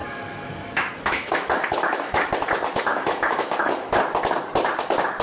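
The last saxophone note dies away, then an audience starts clapping about half a second in, with individual claps audible.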